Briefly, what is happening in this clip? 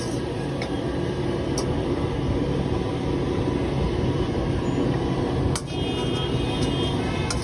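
Long-handled steel ladle stirring and scraping Maggi noodles in a steel kadhai over a gas burner, with repeated metal-on-metal clinks over a steady rushing noise.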